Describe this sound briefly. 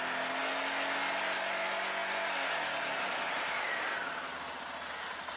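Arctic Cat 650 H1 ATV's single-cylinder four-stroke engine held at high revs, around 5,000 rpm, under full electrical load with all lights on, as a stator charging test.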